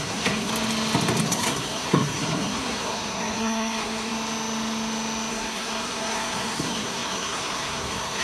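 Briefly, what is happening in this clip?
Motor stator dismantling machine's hydraulic pump motor running with a steady electric hum. A few short metal knocks sound as a motor stator is handled and set onto the cutting die.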